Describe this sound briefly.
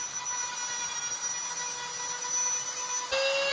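Cordless rotary tool with a small burr bit running at a steady high whine while grinding into wood.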